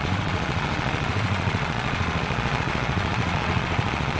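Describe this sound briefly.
Woodland Mills HM126 portable band sawmill's gas engine running steadily at an even speed, with a couple of faint clicks.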